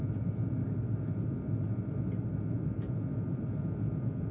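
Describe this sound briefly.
Steady low rumble of jet engines and airflow heard inside the cabin of an Airbus A330-200, with a faint steady hum above it.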